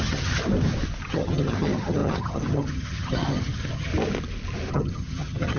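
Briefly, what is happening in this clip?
Water slapping against the hull of a small boat with wind on the microphone, and small irregular knocks and rustles as squid bait is handled and cut on the bait board.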